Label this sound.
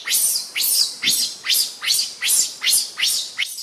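chirping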